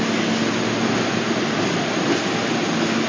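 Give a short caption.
R160 subway train moving alongside the platform: a steady rumble of the cars on the track with a constant low hum.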